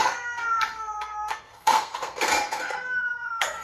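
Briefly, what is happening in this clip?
A cat meowing over and over, about a dozen drawn-out calls, begging for milk.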